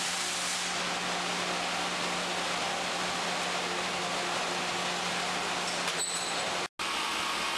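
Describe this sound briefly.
84-inch Blanchard rotary surface grinder running: a loud, steady machine noise with a faint low hum.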